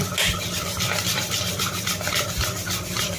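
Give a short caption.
Wire whisk beating thick flour-and-curd jalebi batter in a stainless steel bowl.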